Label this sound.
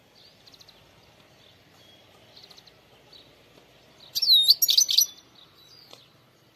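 goldfinch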